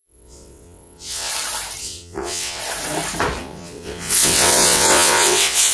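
A stiff plastic hand brush scrubbing wet paving stones in soapy water, with water splashing. It grows louder in the second half and stops suddenly just before the end.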